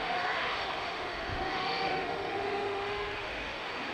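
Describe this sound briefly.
Jet engines of a twin-engine Boeing 767 freighter running as the aircraft rolls along the ground at the airport.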